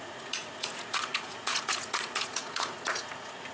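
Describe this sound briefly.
Electric arc welding on a steel column.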